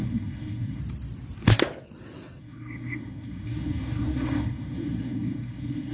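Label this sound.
air rifle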